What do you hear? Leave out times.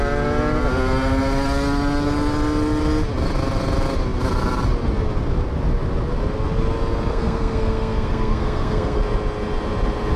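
Motorcycle engine running under way, with wind rushing over the microphone. Most of the time it holds a steady pitch.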